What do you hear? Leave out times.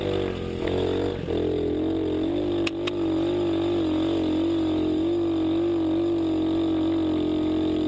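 A 110cc single-cylinder four-stroke pit bike engine running hard under load along a dirt trail.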